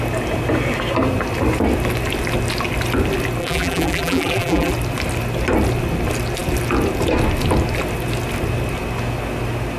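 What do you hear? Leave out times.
Tongs tossing spaghetti carbonara in an enamelled pot: wet stirring of the pasta in its sauce with many short taps and scrapes of the tongs against the pot.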